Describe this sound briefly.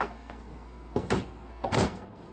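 Irregular knocks and clunks, about a dozen, from parts and packing being handled while a shipping crate is unpacked.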